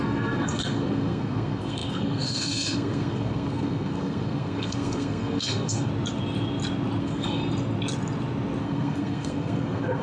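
Eating by hand: paratha torn and dipped in wet egg curry, with soft squishes, chewing and scattered mouth and finger clicks, one sharp click a little before halfway. A steady low hum runs underneath.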